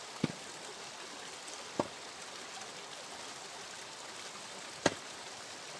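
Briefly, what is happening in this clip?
Axe blows splitting firewood on a chopping block.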